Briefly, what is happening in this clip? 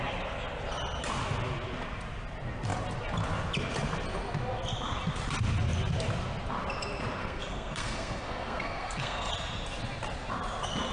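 Badminton rally: rackets striking the shuttlecock in repeated sharp clicks, with footfalls and shoe squeaks on the wooden court floor, in a large echoing hall with voices in the background.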